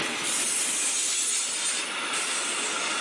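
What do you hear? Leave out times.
Long freight train of container and tank-container flat wagons rolling past: a steady rumble and rattle of steel wheels on rail, with clatter over rail joints and a thin wheel squeal at times.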